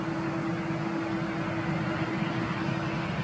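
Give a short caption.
Airbus A319-114's twin CFM56 jet engines running at low power during the landing rollout: a steady hum with a faint rushing, slowly growing louder as the airliner comes nearer.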